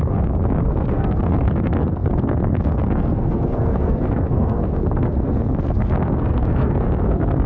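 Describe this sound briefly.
Wind rushing over an action camera's microphone on a fast mountain-bike descent, with the tyres rolling over a loose stony trail.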